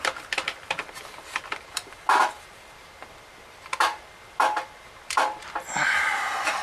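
Clicks and clacks of hard plastic headphone ear-cup parts being handled and pressed together, a few sharp ones spread through, the loudest about one and a half seconds in. Near the end comes about a second of scraping rustle.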